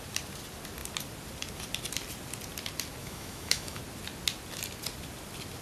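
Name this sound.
paper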